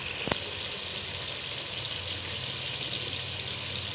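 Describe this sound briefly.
Chicken and potatoes sizzling in a pot of reducing vinegar sauce, a steady frying hiss as the water cooks off and the ghee separates.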